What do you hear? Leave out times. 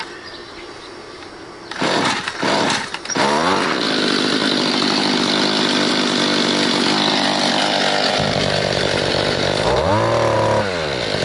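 1994 Mantis tiller's two-stroke engine cold-started with a few pulls of the recoil starter at half choke.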